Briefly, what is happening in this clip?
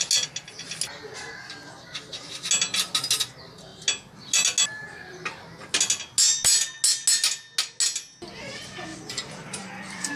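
Rapid metallic clicking and ratcheting in several bursts as a bicycle bottom bracket's axle, threaded cup and lockring are turned into the shell and tightened with pincers.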